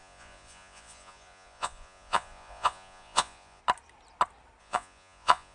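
Axe chopping into wood on a stump chopping block: eight sharp blows about two a second, starting just under two seconds in.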